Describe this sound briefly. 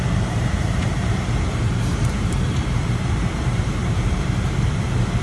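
Steady low rumble and hiss inside a car's cabin as the car idles and creeps forward in a queue.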